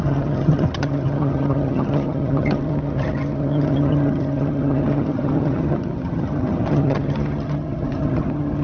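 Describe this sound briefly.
2002 Volkswagen Eurovan heard from inside the cab while driving: steady engine and road noise.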